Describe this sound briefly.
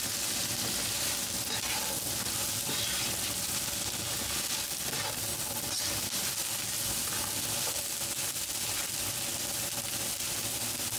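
Chopped cabbage sizzling in hot olive oil in a nonstick pot while it is stirred, the utensil scraping and clicking against the pan.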